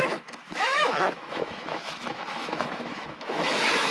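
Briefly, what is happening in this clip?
Handling noises as a Goal Zero solar panel is pulled from its fabric carrying case and stood up on its folding stand: fabric and panel rubbing and scraping, broken by many short, sharp knocks and clatters.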